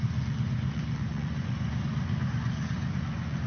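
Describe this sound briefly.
Freight train cars rolling slowly past as the train gets under way after a stop, a steady low rumble of wheels on rail.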